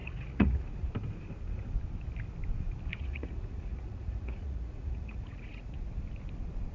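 Kayak being paddled: paddle strokes dipping and splashing in the water over a low rumble, with a sharp knock about half a second in and another near the end. A faint steady high hum runs underneath.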